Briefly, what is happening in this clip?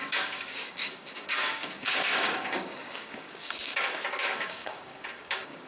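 Metal trim ring knocking and scraping against the fiberglass trough and its mounting bolts as it is worked into place by hand: a string of irregular sharp knocks with short scrapes between them.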